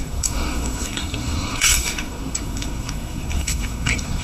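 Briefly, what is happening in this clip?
Hard plastic parts of an HP Color LaserJet CP3525 fuser unit clicking and snapping as they are handled and pried apart. The clicks are scattered and irregular.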